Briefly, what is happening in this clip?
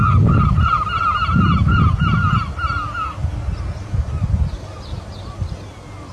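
A flock of geese honking.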